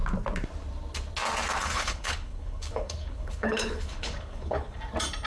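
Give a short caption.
Kitchen work sounds of batter being stirred and baked in a hinged wafer iron over a fire.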